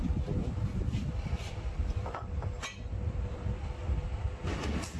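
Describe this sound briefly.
Wind buffeting the microphone as a steady low rumble.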